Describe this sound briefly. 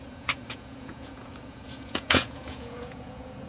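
Parked truck's engine idling steadily, kept running for the air conditioning. A few sharp clicks and knocks cut in.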